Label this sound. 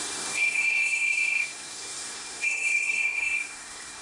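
whistle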